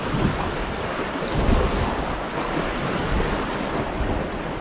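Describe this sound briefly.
Sea surf breaking and washing over granite rocks, with wind buffeting the microphone.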